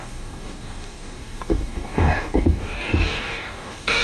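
Light workshop handling: a few faint knocks as parts are moved and set down on a workbench, with a short soft rustle near the end.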